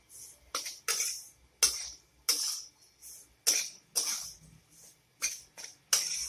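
Flat spatula scraping and tossing a coarse, dryish moong dal filling around a metal kadai: about ten short rasping scrapes, each spatula stroke scraping against the pan.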